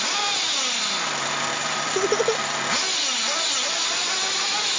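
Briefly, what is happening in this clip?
1/8-scale Kyosho MP9 TKI3 nitro buggy's small glow engine running on a stand.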